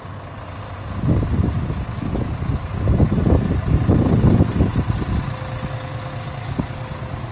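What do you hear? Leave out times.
Scania S500 truck's diesel engine idling steadily, with a faint steady whine over the low hum.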